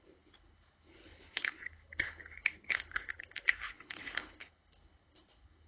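Small plastic make-up packaging being handled: a quick run of sharp clicks and crinkles in the middle, with scattered lighter ticks before and after.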